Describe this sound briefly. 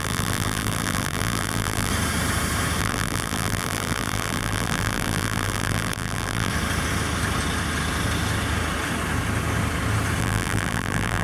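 Heavy truck's diesel engine idling steadily.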